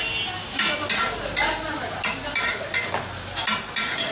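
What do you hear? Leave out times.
Metal spatulas clacking and scraping against a flat griddle as food is chopped and turned, over a steady frying sizzle.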